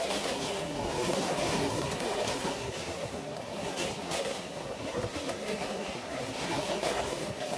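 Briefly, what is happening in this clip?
Train running across a steel truss bridge, heard from on board: a loud, steady rumble of wheels on the rails.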